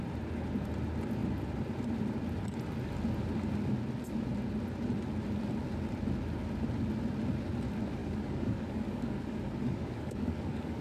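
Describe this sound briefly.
Heavy rain beating on a car's roof and windshield, heard from inside the cabin, as a steady loud hiss. The car's engine and road noise hum steadily underneath.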